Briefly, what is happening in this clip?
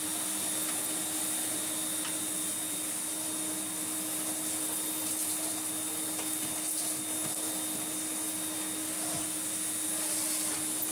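Electrolux Z350E cylinder vacuum cleaner running steadily with its motor hum, a Miele floor tool pushed over carpet with a few light knocks.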